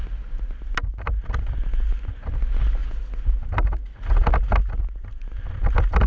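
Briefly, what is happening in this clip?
Downhill mountain bike riding a wet dirt trail, heard from an action camera on the bike or helmet: wind rumbling on the microphone over continuous tyre noise, broken by frequent sharp clatters and rattles as the bike hits roots and rocks.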